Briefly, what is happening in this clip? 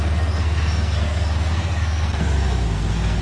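Diesel engine of a small construction machine working under load, its revs rising and falling again and again.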